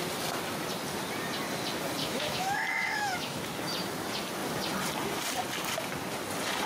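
A single short macaque call about two and a half seconds in, rising then falling in pitch, over scattered light clicks and rustles.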